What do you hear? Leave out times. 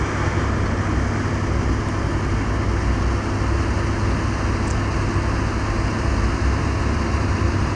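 Heavy construction machinery at a stone-column rig running with a steady engine drone and a held hum.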